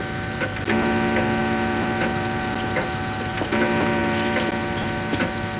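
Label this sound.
clock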